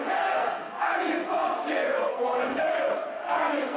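Large football crowd in a stadium stand, many voices chanting and shouting together, loud and continuous.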